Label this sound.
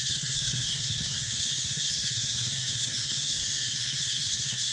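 insects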